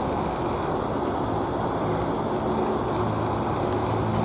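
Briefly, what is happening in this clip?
Steady, high-pitched chorus of insects trilling in the woods.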